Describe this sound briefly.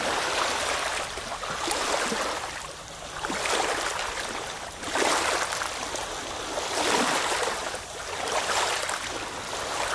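Atlantic surf washing up a sandy beach.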